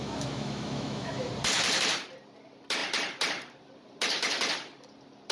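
Thompson/Center TCR22 .22 LR semi-automatic rifle fired rapidly in quick strings of about three shots, with a sharp echo off the walls of an indoor range. Before the first string there is a steady hum.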